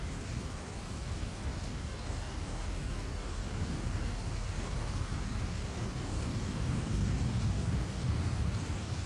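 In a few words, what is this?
noise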